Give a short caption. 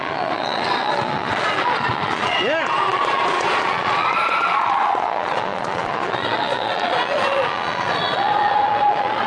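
Busy indoor volleyball hall: volleyballs being hit and bouncing on the floor again and again, short sneaker squeaks, and a steady babble of many voices, all echoing in a large hall.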